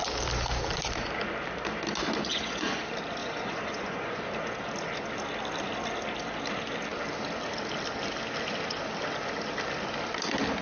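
Refrigerator door water dispenser running water into a glass of ice and orange squash, a steady pour of about seven seconds that stops about ten seconds in. Before it, a few sharp clinks and knocks of glass and ice.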